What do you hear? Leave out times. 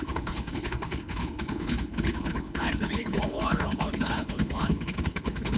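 Skip White 551 hp small-block Chevrolet stroker V8 in a Donzi 16 running steadily on its first start-up, with cooling water splashing from the sterndrive onto concrete.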